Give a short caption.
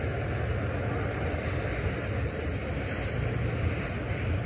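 Freight train hopper wagons rolling over a level crossing: a steady rumble and clatter of wheels on the rails, with the low hum of the diesel locomotives ahead slowly fading.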